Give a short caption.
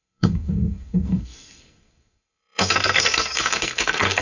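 Two soft knocks of a coin capsule being handled.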